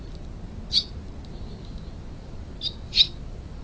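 Barn swallow nestlings giving short, high chirps: one about half a second in, then two close together near the end, the last the loudest.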